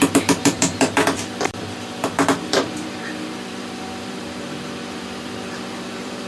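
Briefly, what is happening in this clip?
Two runs of about ten quick sharp metallic clicks, each growing louder, as toothed sheet-metal strips are worked by hand. A few single clicks come between the runs, over a steady hum.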